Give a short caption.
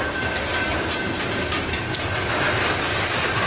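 A BNSF train rolling past, its wheels clicking over the rail joints in a continuous rumble.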